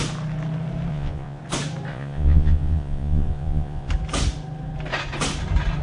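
A motor running steadily with a low hum, with several sharp knocks or clacks over it. The sound cuts off abruptly near the end.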